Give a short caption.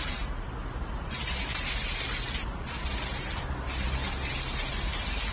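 Aerosol spray-paint can hissing in about six bursts with short pauses between them.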